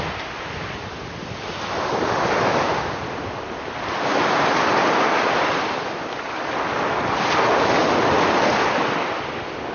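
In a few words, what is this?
sea waves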